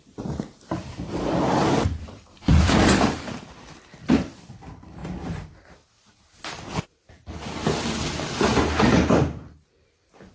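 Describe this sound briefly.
Rustling and knocking of things being handled right beside the microphone, in long stretches of scraping noise broken by several sharp thuds.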